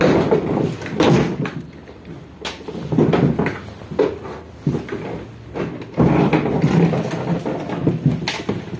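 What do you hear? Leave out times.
Irregular plastic knocks, clicks and rattles as the plastic top cover of a twin-tub washing machine is unscrewed and lifted off.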